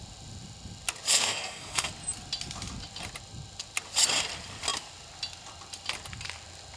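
Promatic Huntsman twin clay-trap machines cycling: a run of mechanical clicks and clacks, with two louder bursts about three seconds apart.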